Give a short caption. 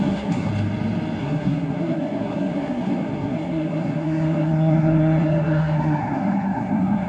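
Massey Ferguson tractor engine running steadily under load, driving a forage harvester that chops standing maize and blows the silage into a trailer.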